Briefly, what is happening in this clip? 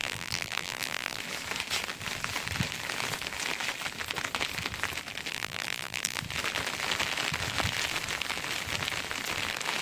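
Rain falling steadily, a dense patter of drops on surfaces.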